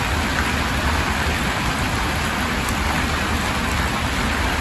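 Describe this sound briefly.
Steady rain falling on garden plants and wet ground, an even hiss with no breaks.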